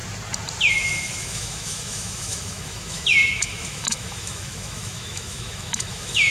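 A bird calling three times, about every three seconds: each call is a short note that drops in pitch and then holds level for a moment. Under it runs a steady low rumble, and there are a few sharp clicks, the loudest about four seconds in.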